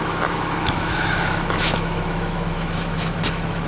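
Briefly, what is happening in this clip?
Car engine idling steadily with a low, even hum.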